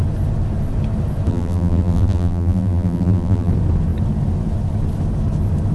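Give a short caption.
Car interior road noise while driving: a steady low rumble of engine and tyres.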